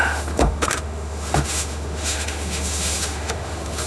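Sharp plastic clicks and knocks from a car sun visor's pivot mount being pulled down and handled free of the headliner: one loud snap about half a second in, then two lighter knocks within the next second. A steady low hum runs underneath.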